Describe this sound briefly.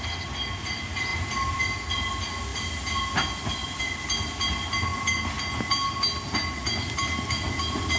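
Narrow-gauge steam locomotive 99 516 working toward the listener with its train, its sound growing steadily louder as it nears.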